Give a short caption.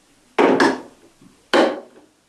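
Hard plastic clicks and knocks from an Inventor Epic BG62 vacuum cleaner as its HEPA filter is slid into the filter compartment and the grille cover is snapped shut.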